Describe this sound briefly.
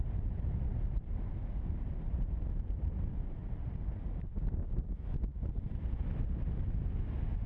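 Wind rushing over the microphone in flight.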